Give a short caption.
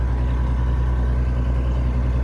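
Heavy vehicle engine running with a pulsing, uneven note.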